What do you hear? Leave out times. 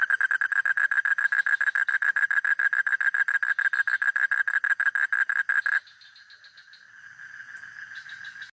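Asian common toad giving its advertisement call: three long, loud, rapid pulsed trills.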